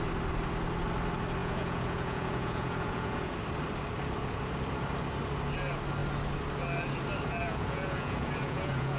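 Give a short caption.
Mobile crane's diesel engine running steadily.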